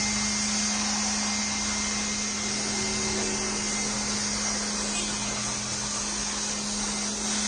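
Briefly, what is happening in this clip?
Clicks and rattling of a desktop PC case being handled and tipped.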